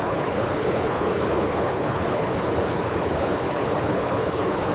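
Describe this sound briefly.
Steady, even rush of river water flowing over rocks.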